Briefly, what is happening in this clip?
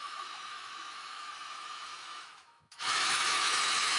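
Small handheld hair-dryer-style blower running steadily, blowing poured acrylic paint across a canvas.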